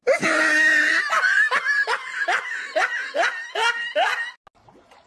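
A person laughing hard off-camera: a rapid run of about ten "ha" syllables, roughly two or three a second, stopping about four and a half seconds in.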